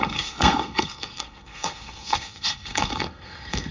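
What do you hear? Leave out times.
Paper banknotes rustling and flicking as a stack of cash is counted and handled, with soft taps and clicks against a plastic envelope binder, in two spells with a short pause between.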